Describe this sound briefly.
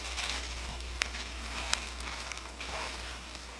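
Takoyaki batter frying on a hot, oiled takoyaki griddle.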